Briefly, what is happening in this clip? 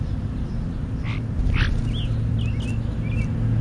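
Birds chirping in short scattered calls, over a steady low rumble.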